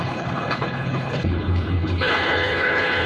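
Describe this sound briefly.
A VIA Rail F40PH diesel passenger locomotive and its coaches roll past with a steady engine drone and wheel noise.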